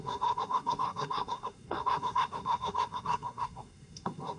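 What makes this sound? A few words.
coin scratching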